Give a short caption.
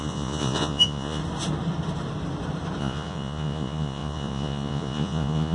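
Steady low rumble of heavy machinery running.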